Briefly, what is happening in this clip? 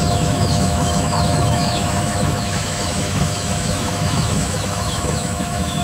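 Birds chirping in the background.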